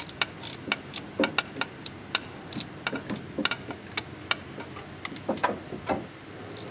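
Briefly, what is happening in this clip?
Ratchet wrench with a socket extension clicking in short, irregular runs as bolts are tightened after a new gasket is fitted to cure an engine oil leak.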